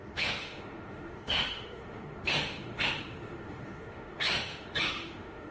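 Rose-ringed parakeet giving six short, sharp calls, each starting suddenly and fading quickly, the last two of them a pair about half a second apart.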